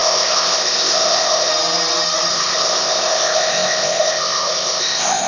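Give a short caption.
JDRC JD-20S toy quadcopter hovering, its small motors and propellers making a steady, high buzzing whine.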